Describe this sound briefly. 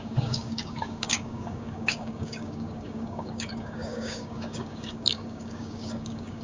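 Close-up mouth sounds of people eating sisig and rice with their hands: chewing, with many short smacks and clicks scattered irregularly. A steady low hum runs underneath.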